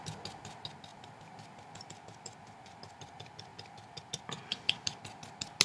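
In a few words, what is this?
paintbrush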